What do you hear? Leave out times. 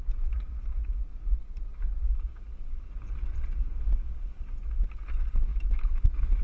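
Wind buffeting the microphone of a helmet camera on a mountain bike riding fast downhill, a heavy rumble, with a hiss of tyres on loose stony trail that swells and fades and scattered clicks and rattles from the bike over the rough ground.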